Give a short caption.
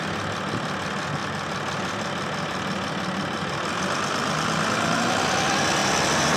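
Diesel engine and running noise of a Dennis Dart bus with an Alexander ALX200 body, heard from inside the saloon.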